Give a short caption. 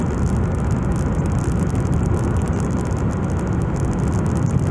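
Road noise inside a moving car's cabin: tyres on asphalt and the engine making a steady low rumble.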